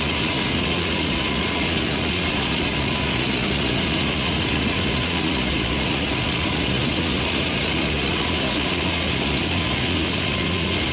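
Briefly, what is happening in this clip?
John Deere 7530 tractor's six-cylinder diesel engine running steadily under load while pulling a plough, heard from inside the cab.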